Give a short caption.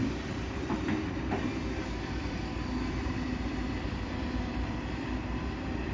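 Heavy diesel engines of a ten-wheel dump truck and an excavator running steadily, a continuous low rumble.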